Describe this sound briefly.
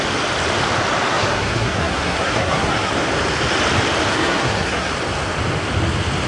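Small Black Sea waves lapping and washing up onto a sandy shore.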